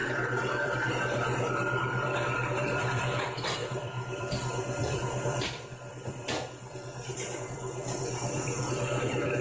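Cuisinart stand mixer running steadily, its beater churning a cheesecake batter of cream cheese, heavy cream and rum in a stainless steel bowl. A few sharp clicks come around the middle, and the sound dips briefly near the end.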